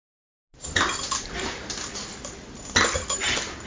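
A French bulldog making a few short sounds over a steady hiss, one near the start and a stronger one near three seconds. The audio starts about three-quarters of a second in.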